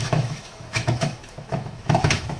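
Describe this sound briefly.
Irregular clicks and knocks of plastic parts being handled inside a blender's motor base as the cooling fan is twisted and pulled off the motor shaft.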